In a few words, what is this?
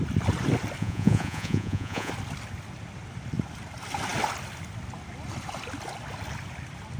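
waves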